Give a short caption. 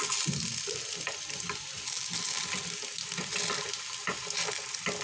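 Oil sizzling faintly in an appe pan as stuffed dough balls fry on low flame, with light clicks and scrapes of metal forks turning them in the pan's cups.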